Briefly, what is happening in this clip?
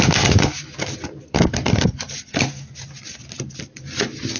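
Tarot cards being handled and shuffled: a few short rustling, flicking bursts.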